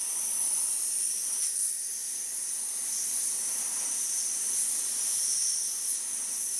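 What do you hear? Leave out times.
Karcher K2 pressure washer with a wet sandblasting nozzle spraying its jet onto a painted alloy wheel rim to strip the paint: a steady, high-pitched hiss that does not let up.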